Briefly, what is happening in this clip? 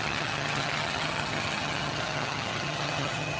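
Scania tractor unit's diesel engine running steadily as the truck drives slowly past at close range.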